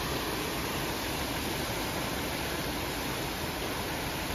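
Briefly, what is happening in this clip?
Ocean surf washing over and around shoreline rocks: a steady, unbroken rush of churning water with a deep rumble, no single wave standing out.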